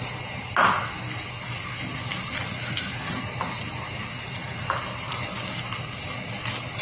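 A spoon stirring and scraping a thick chili seasoning paste in a ceramic bowl, faint throughout. A sharp clink of the spoon against the bowl rings briefly about half a second in, and a lighter clink comes around four and a half seconds in.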